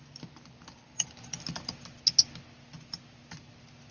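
Typing on a computer keyboard: a quick, uneven run of key clicks, thickest in the middle, with a few single taps near the end.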